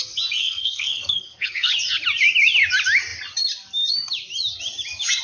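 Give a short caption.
A chorus of several songbirds singing and calling at once.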